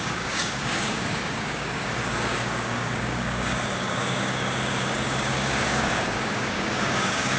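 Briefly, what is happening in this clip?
Road traffic noise heard from inside a moving car in slow, dense traffic: a steady rush of engines and tyres.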